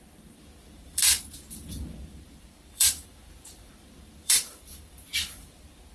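Dog nail clippers snipping through a dog's toenails: three sharp clicks about a second and a half apart, then a fainter one near the end.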